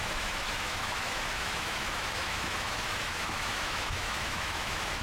Zmeyovo, Bulgaria - Rain in the village of Zmeyovo
A short rain shower in the quiet village of Zmeyovo. Recorded with a Zoom H6 with the X/Z microphone.
Бългaрия, 25 May 2021